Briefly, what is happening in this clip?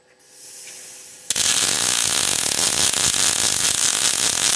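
KUKA welding robot's arc torch welding a steel truss: a short hiss.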